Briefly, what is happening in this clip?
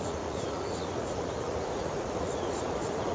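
Crickets chirping.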